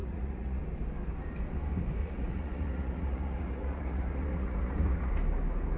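Busy street traffic: the engines of slow, queued cars running as a steady low rumble under a general street din.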